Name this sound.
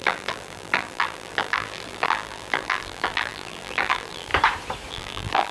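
clicks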